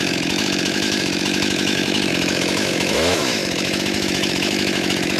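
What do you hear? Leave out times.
Brand-new Stihl MS 261 C-M two-stroke chainsaw idling with three short throttle blips.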